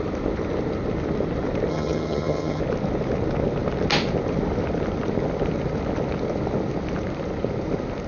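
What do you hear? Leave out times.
Water boiling in an electric kettle, a dense bubbling rumble.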